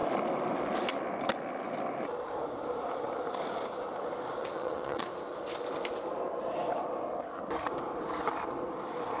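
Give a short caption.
Skateboard rolling on asphalt and pavement, the wheels giving a steady rumble.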